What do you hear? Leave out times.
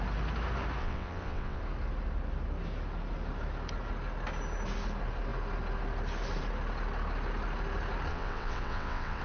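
Dense city street traffic heard from a bicycle riding among taxis, box trucks and a bus.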